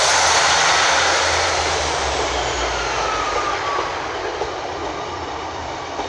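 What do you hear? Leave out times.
Class 156 diesel multiple unit pulling away from the platform, its diesel engines working under power and the coaches rushing past.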